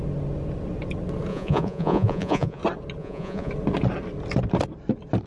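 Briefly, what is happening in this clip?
Steady low hum of a car idling, heard inside the cabin.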